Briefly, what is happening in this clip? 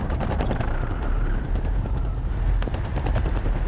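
Airflow buffeting the microphone of a camera worn by a skydiver descending under an open parachute.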